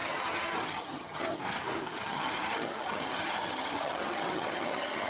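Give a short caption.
Monster truck engine revving hard.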